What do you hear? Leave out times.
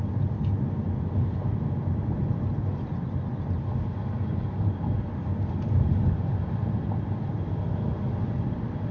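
A car driving: steady engine and tyre rumble, with the engine note shifting up and down a few times as the speed changes.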